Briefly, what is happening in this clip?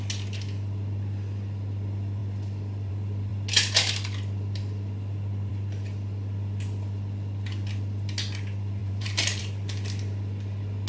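A wooden spoon scraping and knocking against a glass measuring jug as thick brownie batter is scraped out into a glass baking dish: a few short, sharp knocks and scrapes.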